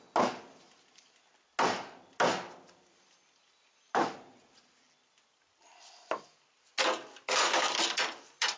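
Claw hammer striking wooden barn framing, driving a wooden block into place to raise a sagging roof: four sharp blows in the first four seconds or so, each dying away quickly. Near the end, a couple of seconds of scraping, rubbing and knocking.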